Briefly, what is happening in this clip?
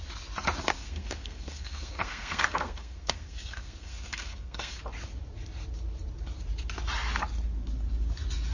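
Paper rustling and crinkling in short, irregular bursts as the picture book's pages are handled and turned, over a steady low hum.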